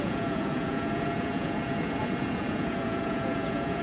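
MAN Lion's Classic city bus idling, heard close to its rear engine grille: a steady low engine rumble with an even whine from its Voith automatic transmission.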